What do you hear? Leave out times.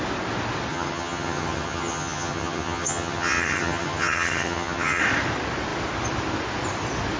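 Crow cawing in two bouts of three caws.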